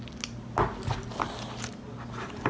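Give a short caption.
Slime squished and worked by hand, giving irregular sticky clicks and small pops.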